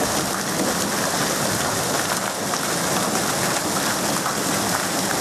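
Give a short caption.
Steady rush and patter of falling, splashing water from aqua park water features, sounding like heavy rain.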